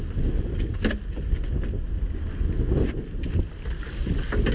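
Wind buffeting the microphone aboard a fishing boat at sea, a steady low rumble, with a few sharp knocks, the clearest about a second in.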